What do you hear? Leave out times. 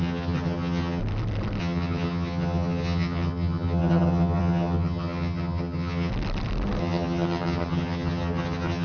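Ford Fiesta ST150 rally car's four-cylinder engine heard from inside the cabin at full effort.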